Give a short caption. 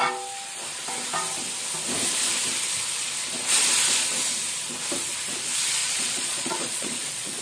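Water spinach sizzling in a hot aluminium wok while a metal spatula stirs and scrapes through it, with many sharp clinks of the spatula against the wok.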